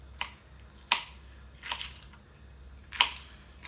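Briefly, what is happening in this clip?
A kitchen knife chopping hot peppers on a plastic cutting board.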